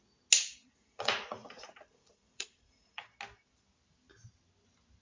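A few sharp plastic clicks and a short clatter of felt-tip markers being handled off-screen, caps clicking off and on as one marker is put down and another taken up.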